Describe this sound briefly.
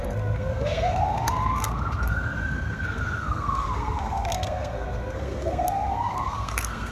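Cats crunching dry kibble, a scatter of short sharp crunches, over a low rumble. Behind it an emergency-vehicle siren wails slowly up and down, about four rises and falls.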